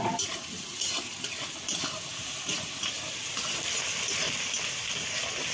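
Sliced onions sizzling in hot oil in a metal kadhai, with a metal spatula scraping and clicking against the pan roughly twice a second as they are stirred.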